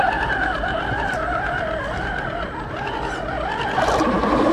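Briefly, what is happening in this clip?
Electric drivetrain of an RC rock crawler: its 55-turn brushed motor and gears whining, the pitch rising and falling with the throttle.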